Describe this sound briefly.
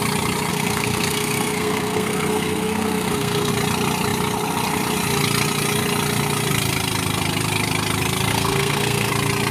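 Engine-driven rice thresher (mesin perontok padi) running steadily as rice stalks are fed into its drum: a constant machine drone with a high hum that wavers slightly in pitch.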